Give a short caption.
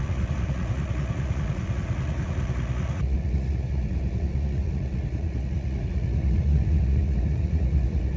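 Pickup truck engines idling: a steady low rumble.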